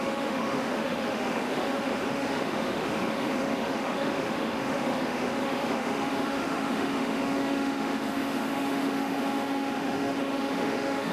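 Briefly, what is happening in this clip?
Multitec G5 web offset printing press running steadily at speed: an even machine whir with a few held humming tones, unchanging throughout.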